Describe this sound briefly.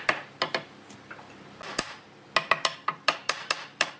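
Woodworking tools at work.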